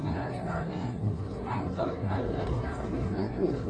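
Indistinct chatter of many people talking at once, a steady murmur of overlapping voices with no clear words.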